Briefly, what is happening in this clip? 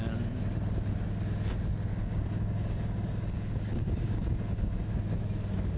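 Yamaha V-Star 1300's V-twin engine running steadily at cruising speed, mixed with wind rush, heard from the rider's seat.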